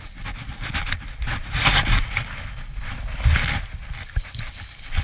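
Footsteps and rustling through dry tall grass, with uneven swishes and low thuds that swell strongest about one and a half seconds in and again near the middle.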